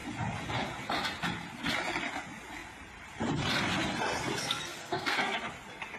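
Fast floodwater rushing, with repeated knocks and bangs as river passenger boats are swept against one another; the noise jumps louder about three and a half seconds in.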